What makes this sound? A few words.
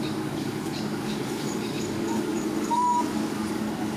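animal call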